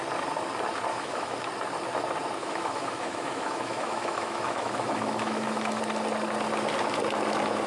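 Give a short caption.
Electric kettle heating water to the boil.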